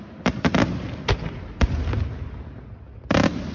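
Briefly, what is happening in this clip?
Daytime aerial firework shells bursting in a steady sequence of sharp bangs, each trailing off in an echo.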